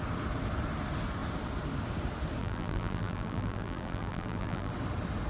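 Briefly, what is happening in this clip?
Steady road noise inside the cab of a truck moving at speed.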